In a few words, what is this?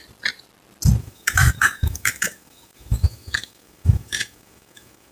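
eating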